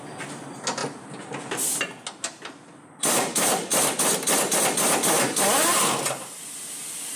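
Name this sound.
impact wrench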